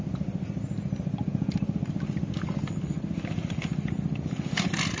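A hooked tucunaré-açu (peacock bass) splashing briefly at the surface about five seconds in, over a steady, fast-pulsing low rumble.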